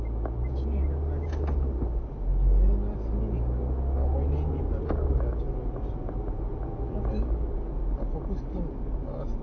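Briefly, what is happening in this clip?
Engine and road rumble inside a moving car's cabin.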